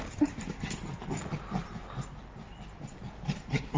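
Soft, irregular patter and rustle of footfalls as a small Lhasa Apso–Shih Tzu cross dog runs across paving and onto grass, with a sharper tap near the end.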